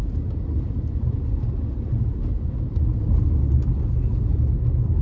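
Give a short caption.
Steady low rumble of a car driving along a wet street, heard from inside the cabin: engine and road noise.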